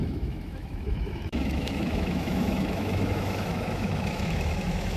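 Engine of a Holden double-cab pickup running as it drives away up a soft sand track, a steady low rumble that grows louder about one and a half seconds in.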